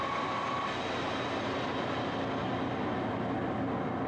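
1941 Axelson gearhead lathe running steadily in its top spindle speed of about 1127 rpm, with the even noise of its gear drive. A steady high whine stops about a second in.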